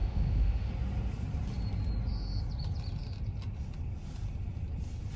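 Low, steady road rumble of a car heard from inside the cabin as it drives slowly in traffic, with tyre and engine noise and no speech.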